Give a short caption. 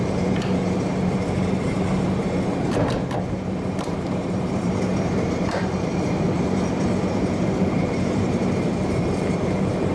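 Steady, loud machinery drone with a constant low hum.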